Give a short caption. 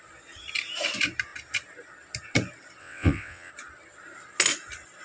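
Irregular clicks and light knocks of a CPU being seated in its motherboard socket and the socket's metal load plate and retention lever being closed and latched by hand.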